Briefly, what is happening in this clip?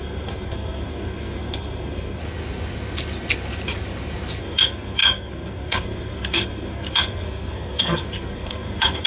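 Metal spoon and fork clinking against a plate in irregular sharp taps while rice is scooped, a few of them louder than the rest.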